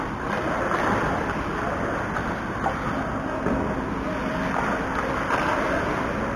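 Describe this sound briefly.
Ice hockey play: skate blades scraping and carving on the ice, with sticks and puck clacking and repeated sharp knocks.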